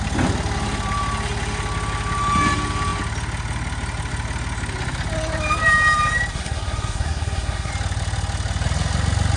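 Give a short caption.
Massey Ferguson 148 tractor's three-cylinder diesel engine running steadily at idle.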